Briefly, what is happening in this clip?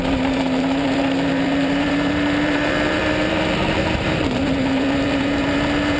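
Racing motorcycle engine heard from on board the bike, running hard at speed over a steady rush of wind.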